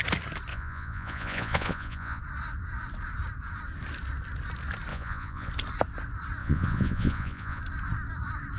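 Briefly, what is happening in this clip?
Oyster shells clinking and crunching as hands dig through an oyster bed and boots step on the shells, in scattered sharp clicks. Low wind rumble on the microphone and a steady high hiss run underneath.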